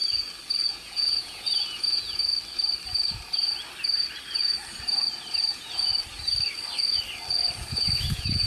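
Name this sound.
cricket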